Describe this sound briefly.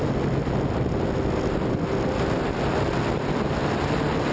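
Lotus 61 Formula Ford race car's Ford Kent four-cylinder engine running hard under racing load, its pitch climbing slowly through the gears.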